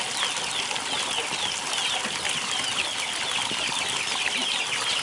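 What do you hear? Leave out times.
Many birds chirping: a dense, steady run of short falling chirps over an even background hiss.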